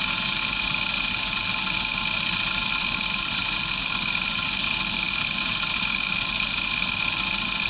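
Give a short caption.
Areal MD2085 2.5-inch hard drive with glass platters spinning with a steady high-pitched whine while its heads seek continuously under the hdmotion test, the seeks only faintly audible beneath the whine.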